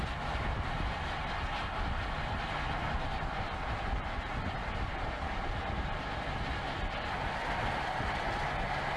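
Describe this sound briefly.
A 2022 BMW X4 M's twin-turbo inline-six running as the SUV drives along, over steady road and tyre noise.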